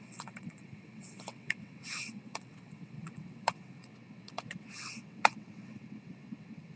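Computer keyboard being typed on: faint, irregular keystrokes at an uneven pace, with a couple of sharper key clicks.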